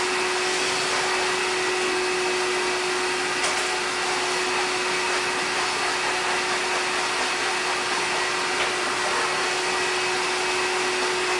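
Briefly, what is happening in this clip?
Small high-speed electric motor running steadily with a constant hum.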